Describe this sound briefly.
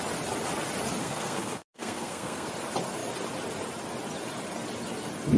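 Heavy rain falling steadily on forest foliage.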